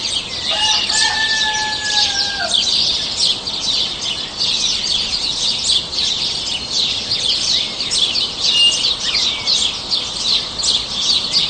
Alois-Geißler-Straße, Köflach, Österreich - The noise in the flower meadow.
The noise in the flower meadow.
Voitsberg, Steiermark, Österreich, 28 April